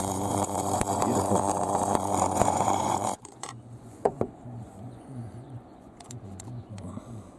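Portazap 4400 high-voltage wasp zapper arcing through paper wasps and their paper nest: a loud, steady electrical buzz with crackle that cuts off suddenly about three seconds in. After that only faint scattered snaps and ticks remain as the charred nest smoulders.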